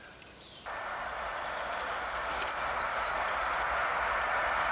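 Rolling noise of an approaching electric passenger train. It comes in abruptly about a second in and grows steadily louder, with birds chirping over it.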